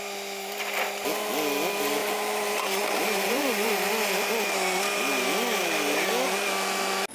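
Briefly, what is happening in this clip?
Diesel engines of a Mahindra tractor and a JCB 3DX backhoe loader running as the tractor hauls a loaded trolley and the backhoe digs and loads soil.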